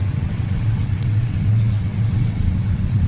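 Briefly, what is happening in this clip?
Lawnmower engine running steadily, a low even drone.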